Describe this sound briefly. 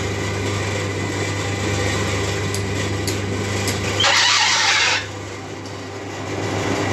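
Metal lathe running steadily while turning a steel shaft down to a bearing size, a constant low hum under the machine's running.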